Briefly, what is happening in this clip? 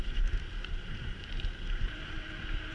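Wind buffeting the microphone and the jolting rumble of a mountain bike riding over rough ground, under a steady high hum.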